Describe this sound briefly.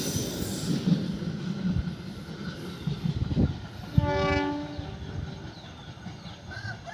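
Pandanwangi passenger train's coaches passing close at speed, a loud steady rumble and clatter of wheels on rail.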